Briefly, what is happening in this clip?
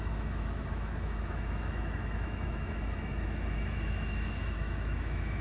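Helicopter engine and rotor noise heard from inside the cabin in flight: a steady, loud drone with a thin high whine over it.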